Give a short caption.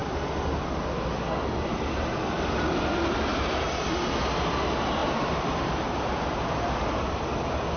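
Hong Kong MTR Kwun Tong Line metro train running at speed, heard from inside the carriage.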